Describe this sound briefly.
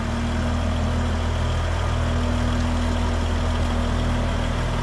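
Heavy vehicle engine running steadily, its pitch rising and dipping slightly now and then.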